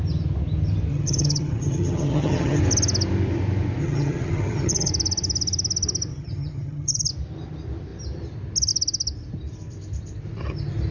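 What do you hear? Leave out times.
Male kolibri ninja sunbird singing.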